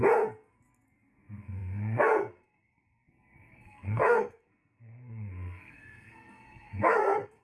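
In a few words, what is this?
dog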